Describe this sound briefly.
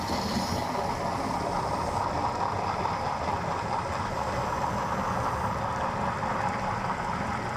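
Underwater sound picked up through a camera housing: a steady rumbling hiss with several louder bubbling bursts from scuba divers' exhaled bubbles.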